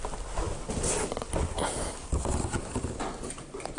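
Plastic snowmobile hood being flipped over and handled: scattered light knocks and clicks of the plastic panel, with a few dull thumps as it is set down on a padded blanket.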